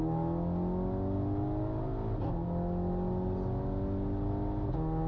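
Audi S3's turbocharged 2.0-litre four-cylinder at full throttle, heard from inside the cabin: the engine note climbs steadily from third gear, drops at an upshift about two and a half seconds in, climbs again, and drops at a second shift near the end.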